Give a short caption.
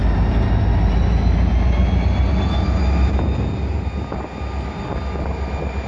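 Diesel-electric freight locomotives of a BNSF consist running past at close range.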